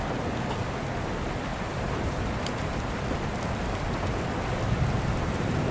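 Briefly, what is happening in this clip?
Steady rain falling, with deep rolling thunder that swells up a few times.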